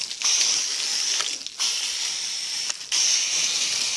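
Foam gun spraying a jet of soapy car wash water onto a car's body panels: a steady hissing spray that drops out briefly three times.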